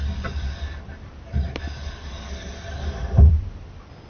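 A Swix Edger 2x2 edge file scraping along a ski's steel side edge, the rasp fading over the first second. A couple of light knocks follow, and a louder low thump comes near the end as the tool and ski are handled.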